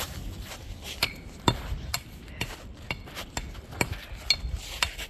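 A long wooden branch being whacked against wood, giving a run of sharp knocks about two a second, some with a short ringing tone.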